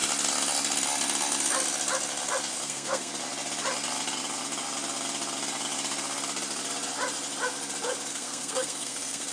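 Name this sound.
chainsaw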